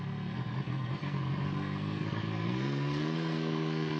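Turbocharged Rotax three-cylinder engine of a Can-Am Maverick X3 with a KMS big turbo, freshly started and idling to cool down. The engine runs steadily, then its speed steps up a little about three seconds in and holds there.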